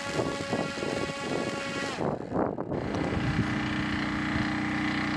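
Stalker drone's propeller motor running steadily with a high whine; about two seconds in it changes to a lower, steady propeller hum with some wind on the microphone.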